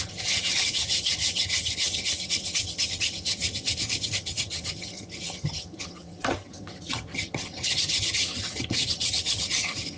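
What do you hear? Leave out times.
Hands rolling a rope of soft pretzel dough back and forth on a floured bamboo cutting board: dry, hissy rubbing strokes with scattered soft taps, opening with a quick run of ticks.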